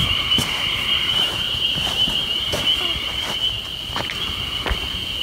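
Crickets trilling steadily in one unbroken high band, with a few faint footsteps on pavement in the second half.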